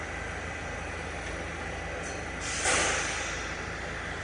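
R46 subway car standing in a station with a steady low hum, and about three seconds in a sharp burst of compressed air hissing out that fades within about half a second.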